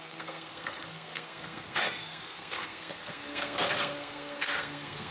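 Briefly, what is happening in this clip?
Clicks, clanks and knocks of a thin sheet-stainless-steel tent stove being handled, set down on the ground and having its parts checked by hand, with the plastic bag it came in crackling. A faint steady hum runs underneath.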